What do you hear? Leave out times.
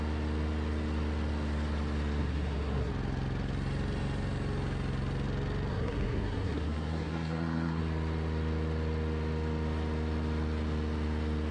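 Ventrac 4500Z's Kubota gas engine running steadily while the Tough Cut deck mows tall grass and brush.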